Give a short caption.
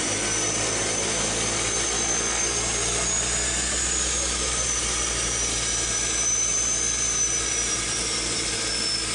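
Cockpit noise of a DHC-6-300 Twin Otter's Pratt & Whitney Canada PT6A turboprop engines running at low power on the ground: a steady drone and propeller beat with a high turbine whine.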